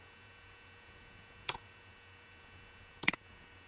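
Two faint short clicks, the second louder, about a second and a half apart, over a low steady hum: computer mouse clicks while a line is drawn on the slide.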